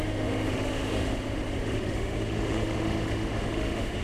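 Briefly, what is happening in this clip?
Motorstar Easyride 150N scooter's stock 150 cc single-cylinder engine, still in its break-in period, running steadily under load on an uphill ride.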